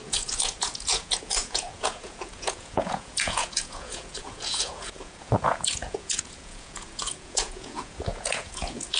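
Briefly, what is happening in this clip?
A person chewing fried chicken and rice close to a clip-on microphone: irregular wet mouth clicks and smacks, with a louder bite now and then.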